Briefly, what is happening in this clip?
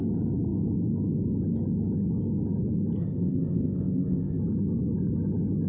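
An F&D 5.1 home theater, just brought back to life by a power supply repair, plays a loud, steady, low rushing noise through its speaker while its tuner sits on 87.7 FM, the noise of an untuned radio.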